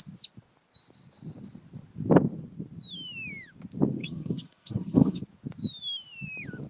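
Sheepdog handler's whistle commands: a long level whistle, a shorter level one, a falling whistle, two short rise-and-fall blasts, then another long falling whistle. Bursts of low rumbling noise come and go underneath.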